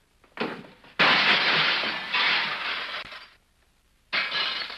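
A loud crash with a clatter of breaking, lasting about two seconds after a brief first burst; a second, shorter crash comes near the end.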